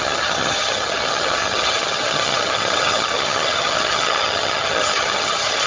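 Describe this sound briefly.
Oxy-fuel cutting torch running with a loud, steady hiss as it cuts through the steel flange of a heavy truck axle's wheel hub.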